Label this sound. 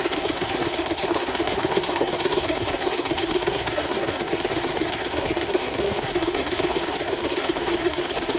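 sewing machine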